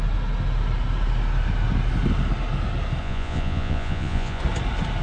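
Steady low rumble of a BMW car rolling slowly, heard from inside the cabin.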